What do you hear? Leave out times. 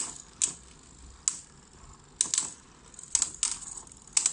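Two Beyblade spinning tops battling in a plastic stadium.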